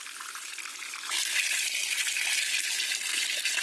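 Tap water pouring in a stream onto raw beef brains in a plastic tray, splashing as it rinses them. It gets louder about one and a half seconds in, when the stream falls onto the tray set on the concrete floor, and cuts off suddenly near the end.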